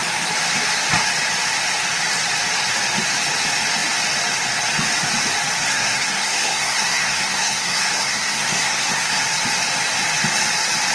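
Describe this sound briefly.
Steady hiss of escaping steam from standing and slow-moving steam locomotives.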